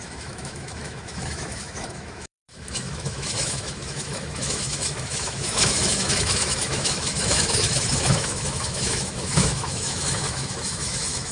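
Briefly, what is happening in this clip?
Mitsubishi Pajero's engine running as it drives slowly down a rough dirt track, heard from inside the cabin.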